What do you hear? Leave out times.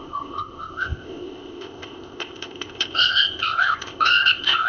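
White cockatiel whistling in runs of short, quickly bending notes, in three spells with short pauses between them.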